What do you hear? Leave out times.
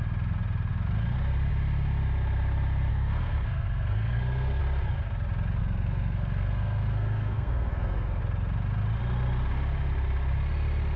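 Motorcycle engine idling at a standstill.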